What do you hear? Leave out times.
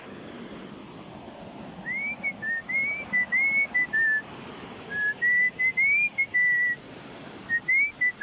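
Steady rush of a waterfall.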